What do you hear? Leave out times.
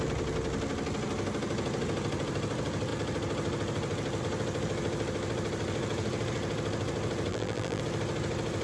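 Tajima multi-head computerized embroidery machine stitching at speed, a steady rapid needle clatter.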